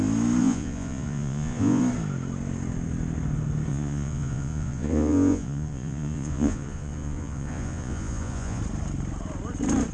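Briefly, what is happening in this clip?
Dirt bike engine under load on a trail ride, revving up and dropping back again and again as the throttle is worked.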